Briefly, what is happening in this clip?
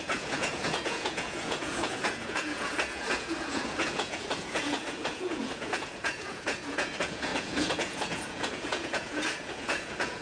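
Freight train cars, covered hoppers and tank cars, rolling past, their steel wheels clicking over the rail joints in a steady, unbroken clatter over the rumble of the train.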